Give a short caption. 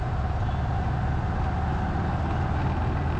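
Motorbike engine running steadily under way through city traffic, heard from a camera mounted on the bike.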